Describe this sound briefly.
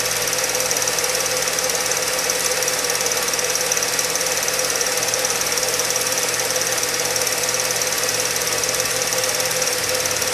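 Steady mechanical running noise with a hiss, unchanging in level.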